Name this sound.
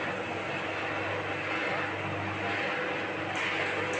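roaster machine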